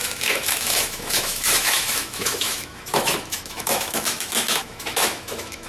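A large parcel being unpacked by hand: plastic wrapping rustling and tearing, packing tape being slit on a cardboard box, and the box being handled, in a run of irregular sharp clicks and crinkles.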